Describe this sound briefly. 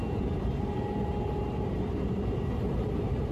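Interior of a Guangzhou Metro Line 22 train running at speed between stations: a steady heavy rumble of wheels on rail with rushing noise, and faint steady whining tones from the traction drive over it.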